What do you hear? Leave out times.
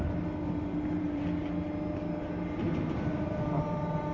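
Steady hum of a 160-ton hydraulic press brake's pump motor running.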